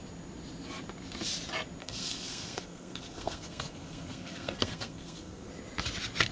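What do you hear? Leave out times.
Paper scratch-off lottery ticket being handled and shifted on a table: a few short rustles and light clicks, over a steady low hum.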